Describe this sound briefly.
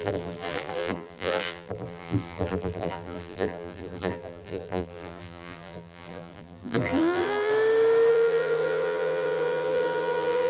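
Wooden boards knocking and clattering as they are handled.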